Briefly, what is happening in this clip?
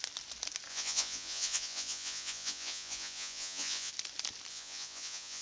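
Trail camera recording of a woodland trail: a steady high hiss with many irregular crackles and ticks, the kind made by rain or hooves on dry fallen leaves.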